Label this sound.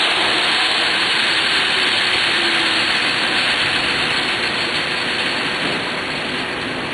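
hiss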